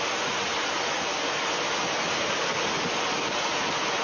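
Steady road and wind noise from a moving vehicle: an even rushing hiss with a faint steady hum.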